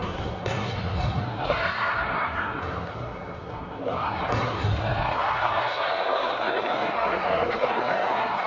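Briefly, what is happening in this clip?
Volleyball rally in a reverberant sports hall.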